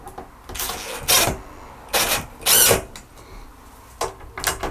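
Cordless driver spinning bolts tight into the rooftop air conditioner's mounting channels, in several short bursts with pauses between them.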